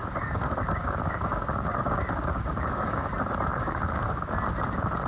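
Speedboat under way at speed: heavy wind buffeting the microphone over the boat's engine and the hull running on the water, a loud, steady noise.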